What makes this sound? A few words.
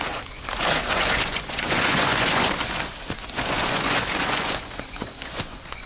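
footsteps in foliage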